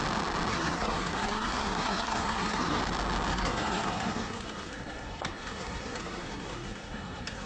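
Handheld gas torch burning with a steady hissing flame, shrinking the heat-shrink sleeve on a wire's crimp terminal. The hiss quietens about four seconds in, and a sharp click follows about a second later.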